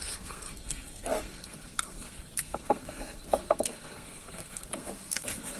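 A man chewing a mouthful of rice and meat close to the microphone, with irregular wet clicks and smacks of the mouth.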